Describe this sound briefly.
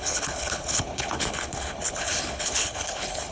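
A small strip of paper being folded and creased between the fingers: faint rustling with many small, irregular crackles and clicks.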